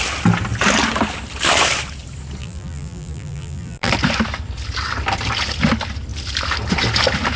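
Muddy water splashing as a metal bucket is swung through it and emptied, in a few separate splashes; after a short lull, more irregular splashing and sloshing in shallow water.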